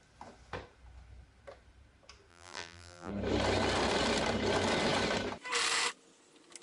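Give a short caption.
Janome electric sewing machine stitching in stop-and-go runs.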